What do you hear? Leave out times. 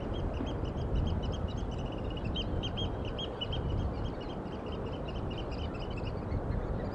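Seaside birds calling in long runs of fast chattering notes over a steady hiss of background noise.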